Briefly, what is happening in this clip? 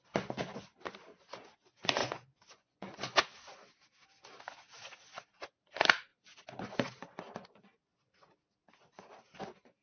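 Hands handling a plastic-shelled motocross knee guard.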